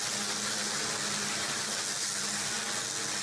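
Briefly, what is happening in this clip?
A high-pressure water jet from a pressure washer lance blasting a tank's road wheels and tracks clean: a steady hiss of spray over the constant drone of the machine driving it.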